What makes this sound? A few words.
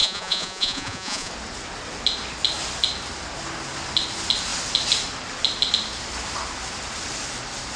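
Geiger counter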